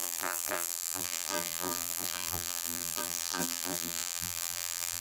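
Diced onion and garlic sizzling in hot oil in a stainless steel frying pan as they are sautéed, with a utensil stirring them and repeatedly scraping and clicking against the pan.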